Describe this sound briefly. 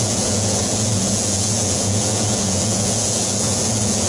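Steady loud hiss of moving air with a low hum underneath, from a paint spray booth's ventilation fans and a compressed-air spray gun laying down clear coat.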